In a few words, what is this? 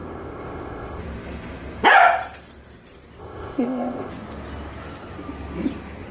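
dog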